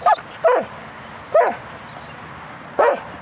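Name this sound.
dog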